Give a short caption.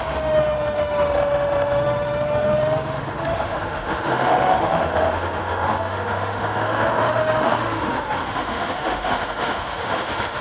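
1988 Porsche 911's air-cooled flat-six heard from inside the cabin on track.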